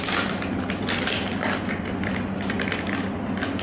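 Plastic pouch of modelling clay crinkling and rustling as it is handled and squeezed: a quick, irregular run of crackles, busiest in the first two seconds, over a steady low hum.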